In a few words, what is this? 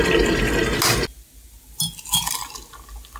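pouring water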